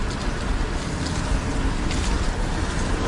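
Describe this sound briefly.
Road bicycle being ridden on pavement: a steady, rumbling rush of wind and road noise.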